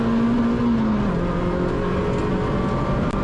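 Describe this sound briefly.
Rally car engine heard from inside the cockpit, running hard at speed.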